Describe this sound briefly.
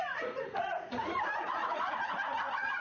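Several people laughing and chattering at once, their voices overlapping without a pause.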